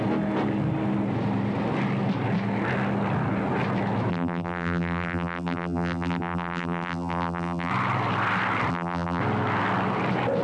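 Fairchild C-119G Flying Boxcar's twin radial piston engines and propellers running with a steady low drone. A rushing noise builds over it through the middle.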